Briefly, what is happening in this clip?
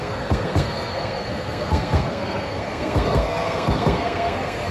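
Electric multiple unit pulling out of a station along the platform: rumbling with faint wheel squeal, and wheels knocking in quick pairs over rail joints, the pairs coming closer together as it gathers speed.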